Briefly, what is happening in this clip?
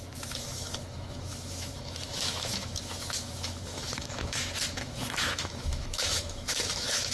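Paper and ribbon being pulled off a small wrapped gift box and the box being opened by hand: paper crinkling and tearing with small clicks and taps.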